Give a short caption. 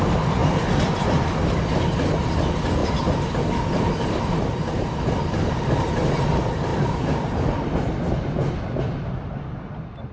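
Intermodal freight train's wagons, loaded with trailers and containers, rolling steadily past on the rails.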